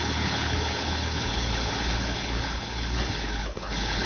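Steady whirring fan noise with a low hum from a Ninja Foodi Grill preheating, dipping briefly about three and a half seconds in.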